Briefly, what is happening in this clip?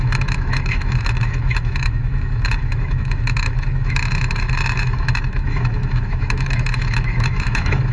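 Off-road vehicle engine running steadily at low trail speed, with frequent rattles and knocks as the vehicle crawls over a rocky trail.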